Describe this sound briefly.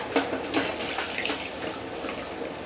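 Dishes and cutlery being handled at a kitchen counter: a run of irregular clinks, knocks and scrapes.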